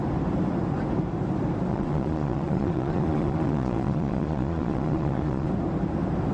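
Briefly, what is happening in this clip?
Steady cabin noise of a Boeing 767-300ER airliner in cruise, heard from an economy seat: an even, deep rushing drone with no breaks or changes.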